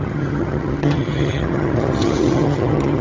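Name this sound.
tabletop handling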